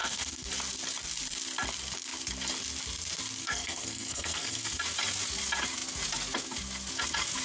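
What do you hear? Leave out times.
Edamame pods stir-frying in garlic-and-chili oil in a nonstick frying pan: a steady sizzle with many clicks and scrapes from a wooden spatula and from the pods tumbling as the pan is shaken.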